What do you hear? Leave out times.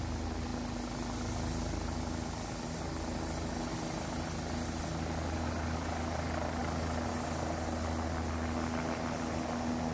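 OH-58D Kiowa Warrior helicopter flying in to land, its rotor and turbine engine making a steady, loud, even drone that slowly grows louder as it nears.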